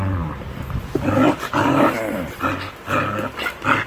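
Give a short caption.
Two small dogs scuffling at close range, growling and snarling at each other again and again, each growl short and some sliding in pitch.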